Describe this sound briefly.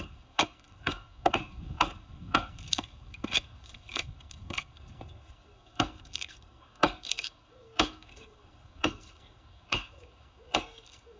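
Hatchet chopping into a short length of cedar branch held upright on a wooden chopping block, shaping it into a splitting wedge.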